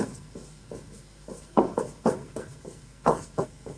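Marker pen writing on a whiteboard: a faint, irregular run of short strokes and taps as words are written out.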